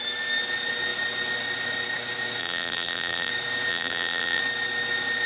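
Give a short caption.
KitchenAid Professional 5 Plus stand mixer starting up.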